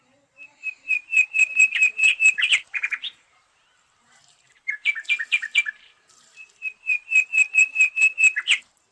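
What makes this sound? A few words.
bird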